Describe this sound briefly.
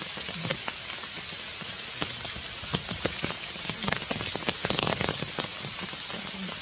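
Heavy rain falling on forest leaves: a steady hiss with many small drop ticks on top.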